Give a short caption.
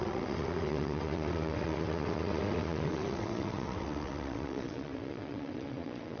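Volvo Olympian double-decker bus's diesel engine heard from the top deck.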